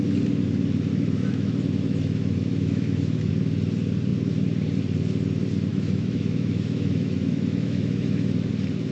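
Steady low mechanical drone from a running motor, holding one pitch without rising or falling.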